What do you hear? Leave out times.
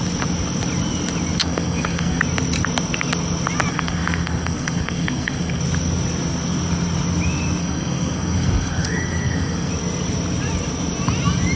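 Insects buzzing in a steady high drone over a low rumble.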